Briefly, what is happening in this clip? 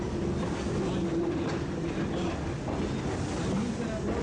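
Wooden heritage passenger coaches rolling past close by, wheels clicking over the rail joints, with a faint steady wheel squeal that comes and goes.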